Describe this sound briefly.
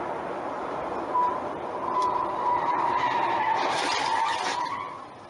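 Dashcam road noise.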